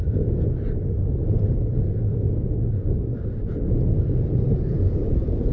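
Wind buffeting the microphone during a ride, a steady low rumble with no clear tone.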